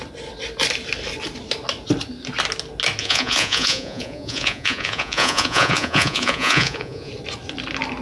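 Plastic vacuum pack of jerked beef (charque) being handled and slit open with a kitchen knife: irregular crinkling and crackling of the plastic, busiest in the middle.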